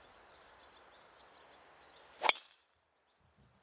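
A driver striking a golf ball off the tee: one sharp crack about two and a half seconds in, over a steady outdoor background hiss.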